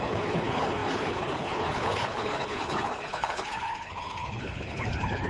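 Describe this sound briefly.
Mine-train roller coaster car running along its track, a loud, dense, steady rattling noise.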